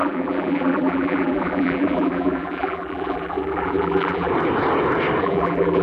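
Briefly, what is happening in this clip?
General Dynamics F-16AM Fighting Falcon's single Pratt & Whitney F100 turbofan, a loud, continuous jet roar as the fighter manoeuvres overhead.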